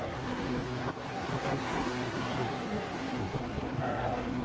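Motorboat engine hum over rushing water and surf, with wind buffeting the microphone. A couple of short squeals that glide in pitch come near the end.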